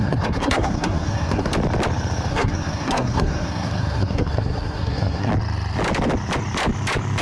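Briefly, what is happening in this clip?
Heavy diesel truck engine running loud through a side-exit exhaust pipe, a low drone under a rapid crackling rattle.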